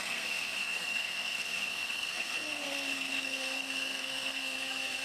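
Small electric food processor running steadily with a high motor whine, grinding chickpeas into hummus.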